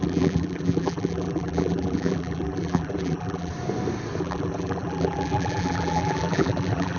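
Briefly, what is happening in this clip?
Toyota Land Cruiser 80-series engine running at low revs as the 4x4 crawls down a rocky track, growing steadily louder as it approaches, with stones crunching and clicking under the tyres.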